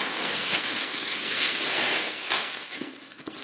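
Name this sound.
plastic bag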